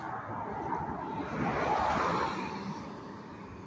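A car passing on the road, its noise swelling to a peak about two seconds in and then fading away.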